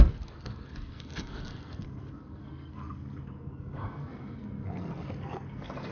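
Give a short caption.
A hooked catfish splashing at the surface as it is reeled to the boat, over the steady low hum of the boat's motor running while trolling.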